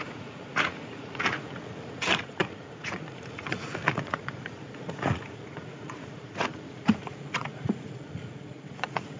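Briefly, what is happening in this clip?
A plastic bucket and plastic scoop being handled close by, giving a run of short knocks, clatters and clicks.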